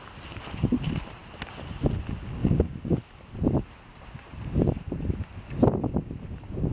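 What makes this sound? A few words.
footsteps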